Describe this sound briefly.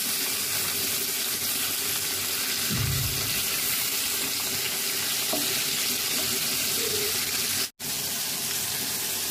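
Pangas (pangasius catfish) steaks shallow-frying in hot oil in a pan.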